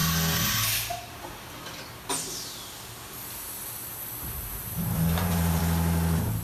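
A Fadal VMC-4020HT vertical machining center running. A loud air hiss cuts off about half a second in, then a sharp click with a falling tone follows. The machine's motors hum steadily in two stretches, and a fainter hiss returns as flood coolant sprays from the nozzles at the spindle.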